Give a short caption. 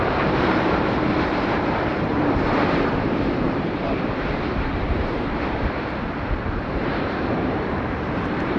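Jet airliner engines on landing approach: a steady rumble.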